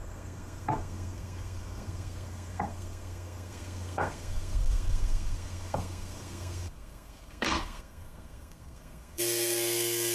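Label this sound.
jigsaw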